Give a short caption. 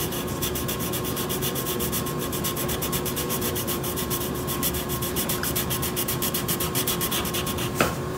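Black marker rubbing on paper in quick back-and-forth strokes as a small area is coloured in, faint.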